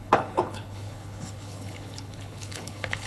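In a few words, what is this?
food mixing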